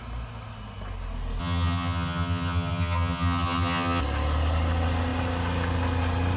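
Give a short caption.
CAT D6R XL crawler bulldozer's diesel engine running as the dozer works, its speed rising and falling.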